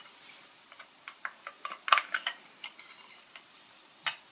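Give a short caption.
Irregular faint clicks and taps of hard 3D-printed plastic parts being handled and fitted together by hand, a thruster housing and its impeller on a metal shaft.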